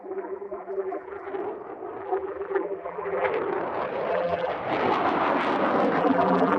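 Jet noise from a display F-16 Fighting Falcon's single engine, growing steadily louder as the fighter flies a hard outside turn, and turning crackly for the last couple of seconds.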